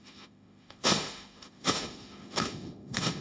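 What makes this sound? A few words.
plants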